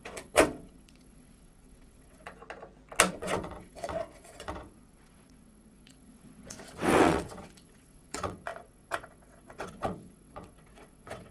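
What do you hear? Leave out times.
Hand disassembly of a sheet-metal equipment chassis: a screwdriver turning quarter-turn panel fasteners.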